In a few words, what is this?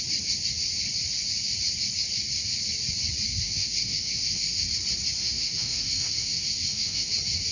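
cricket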